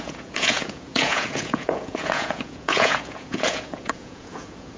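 Metal spoon tossing raw, oiled potato wedges in a bowl: irregular clinks and scrapes of the spoon on the bowl with the wedges sliding over each other, dying down about a second before the end.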